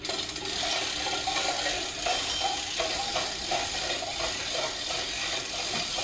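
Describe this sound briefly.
Mechanic's hand tools working on metal engine parts.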